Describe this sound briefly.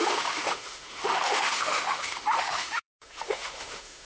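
A wild duck quacking in rapid repeated calls as it is grabbed by hand in shallow muddy water, with splashing as it struggles.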